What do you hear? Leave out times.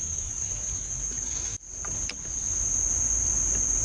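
Steady, high-pitched drone of insects over a low rumble.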